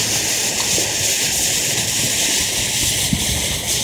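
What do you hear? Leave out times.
Fuse of a 2.9-inch Coehorn mortar burning with a steady hiss; the charge has not yet fired.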